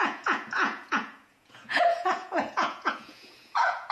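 A woman laughing hard in two bouts of quick ha-ha pulses, about a second each, with a pause between them and a couple of louder bursts near the end.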